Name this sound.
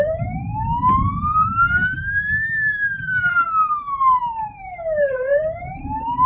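ambulance siren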